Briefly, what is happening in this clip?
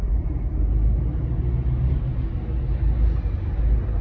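Lorry diesel engines rumbling at low revs.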